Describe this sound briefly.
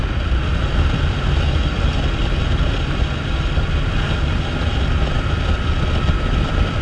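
Motorcycle cruising at a steady road speed: the engine note runs constant under wind rush over the microphone and tyre hiss on a wet road.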